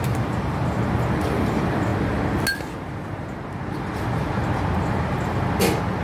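A metal softball bat hits a machine-pitched softball about two and a half seconds in with a sharp, ringing ping. Other sharp knocks come at the start and about a second before the end, over a steady low hum.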